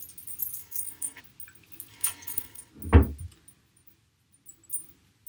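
Hands working through hair while braiding it, with light rustling and small metallic jingles from a chain bracelet moving on the wrist. A single louder low thump comes about two and a half seconds in.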